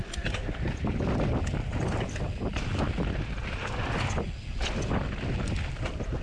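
Wind buffeting the microphone while riding a Specialized Turbo Levo e-mountain bike on a rough dirt trail, with tyres rumbling and the bike clattering in many short knocks over the bumps.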